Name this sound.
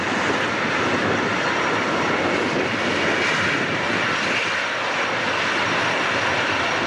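jet engine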